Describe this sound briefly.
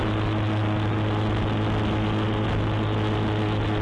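Motorcycle engine running on the road under heavy wind and road noise.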